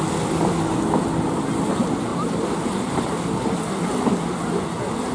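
Jet ski engine running steadily offshore as a constant hum, with small waves washing on the shore and wind on the microphone.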